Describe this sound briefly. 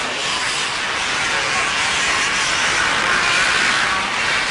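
Several motocross bikes racing on the course, their engines revving up and falling back as they pass through the turns.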